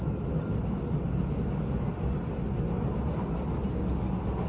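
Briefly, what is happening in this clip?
Kawasaki-Nippon Sharyo C751B metro train heard from inside the carriage, running along the track with the thunderous pounding of flat-spotted wheels over a steady low rumble.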